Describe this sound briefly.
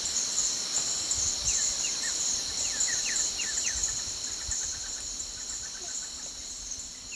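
Bush ambience.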